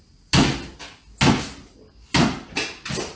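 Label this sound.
dog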